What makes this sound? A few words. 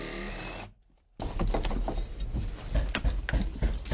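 reciprocating saw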